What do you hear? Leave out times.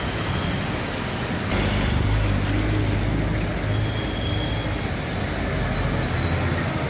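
Street traffic on a flooded road: motor-vehicle engines over a steady hiss.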